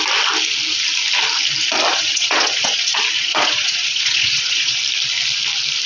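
Sliced onions and green chillies sizzling in hot oil in a frying pan as a spatula stirs them, a steady hiss with many small crackles and a few louder scrapes. This is the tempering (tadka) being fried.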